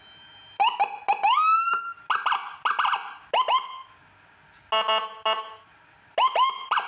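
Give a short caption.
SA5400 dual-tone HHS siren module sounding through a horn speaker in short bursts of different siren tones.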